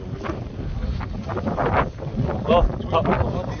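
Wind rumbling on the microphone, with people's voices talking in the background, a word spoken near the end.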